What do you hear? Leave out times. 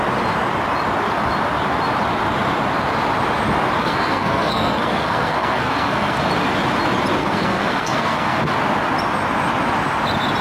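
Steady outdoor background hiss and rumble.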